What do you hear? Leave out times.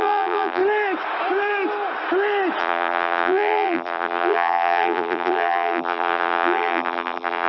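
A crowd shouting over a steady din, with many short shouts that rise and fall in pitch, breaking in one after another.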